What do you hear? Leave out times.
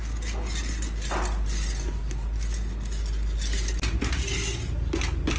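Irregular metallic clinks, knocks and scrapes from hand work on a bicycle's rear wheel: the tyre worked against the steel rim and tools against the hub.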